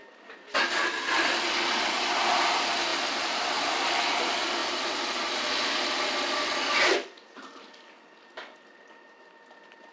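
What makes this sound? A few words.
hose nozzle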